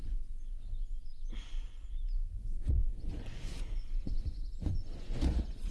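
A distraught woman's sighing breaths, with two soft thumps as she shifts on a sofa, over a steady low hum.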